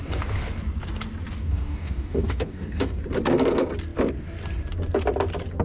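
A hand dip net on a bamboo pole knocking and scraping against a round boat's hull as fish are emptied from it. It makes a run of sharp knocks and rustles, with a steady low rumble underneath.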